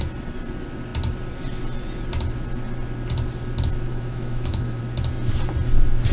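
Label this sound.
computer mouse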